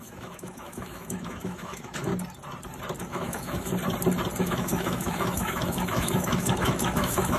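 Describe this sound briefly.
Wooden-framed dog treadmill running under a trotting pit bull.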